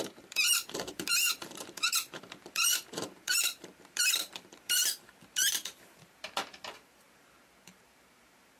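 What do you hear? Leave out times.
Bandai Cooking Puchi plastic toy noodle press squeaking as it is pushed down to extrude noodles.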